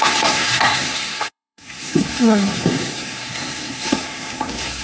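Raw rice sizzling as it fries in a hot frying pan with a sautéed vegetable base, stirred and scraped with a wooden spoon, with a few sharp knocks in the first second. The sound cuts out completely for a moment about one and a half seconds in.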